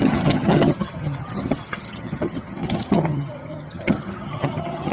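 Scattered knocks, clicks and rustles from a child's plastic ride-on toy car being handled, most of them in the first second.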